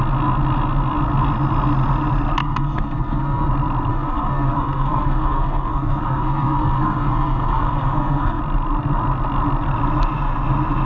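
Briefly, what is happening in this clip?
Steady wind and road rumble picked up by a bicycle-mounted action camera while riding in a group.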